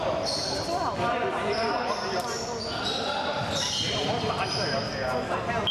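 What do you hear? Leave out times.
Basketball bouncing on a wooden gym floor amid players' voices and calls, echoing in a large sports hall.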